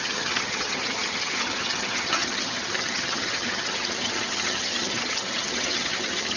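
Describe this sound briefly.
Pork chops pan-frying in butter and oil with garlic: a steady sizzle full of fine crackles and pops.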